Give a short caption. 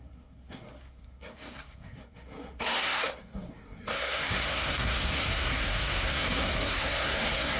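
Handheld power tool given a short burst.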